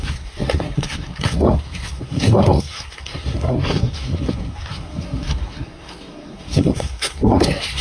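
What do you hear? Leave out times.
Irregular rustling and crunching of footsteps through dry leaves and grass, with wind buffeting the phone's microphone and indistinct voices.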